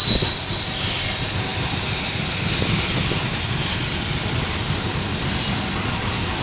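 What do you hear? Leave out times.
Loaded Union Pacific coal train hopper cars rolling past at close range, their steel wheels squealing high-pitched on the rails.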